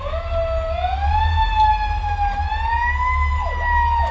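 Fire truck siren winding up, its pitch climbing over the first three seconds and then holding steady, with a second, faster siren tone sweeping down and up repeatedly from about three and a half seconds in. Under it runs the low rumble of the truck's engine, heard from inside the cab.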